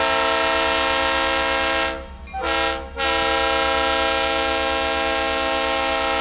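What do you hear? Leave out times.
EMD GP38-2 diesel locomotive's air horn sounding the grade-crossing signal: long, long, short, long, a loud multi-note chord. The locomotive's two-stroke diesel engine runs low and steady underneath as it rolls past.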